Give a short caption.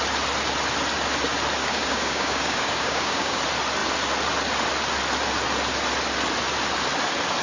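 Steady rush of stream water cascading over rocks and small falls.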